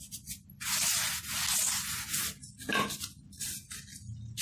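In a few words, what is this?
dough handling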